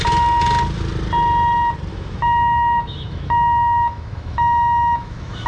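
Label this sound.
warning buzzer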